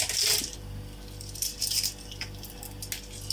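A light knock, then a short rustle, then faint scattered clicks and rustling: small objects handled on a table, over a faint steady hum.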